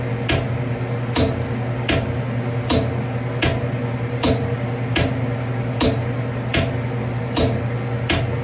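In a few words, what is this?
flasher relay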